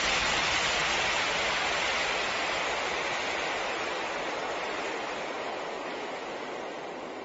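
A steady hiss that fades out slowly and evenly.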